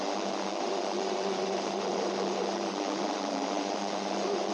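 Loud, steady rushing noise with a faint voice chanting underneath it, its pitch wavering slowly.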